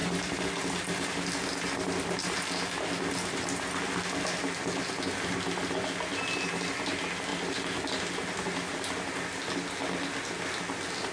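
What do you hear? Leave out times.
Red-hot metal ball sizzling and bubbling against a wet substance, with many small crackles and pops.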